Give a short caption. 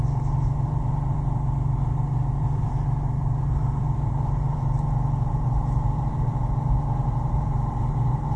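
Steady, unchanging mechanical hum with a low drone and a higher droning tone above it.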